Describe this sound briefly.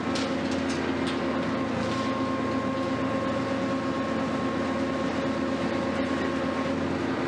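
Hitachi 470 long-reach demolition excavator running steadily, with a constant drone and a higher whine that comes and goes as its boom works.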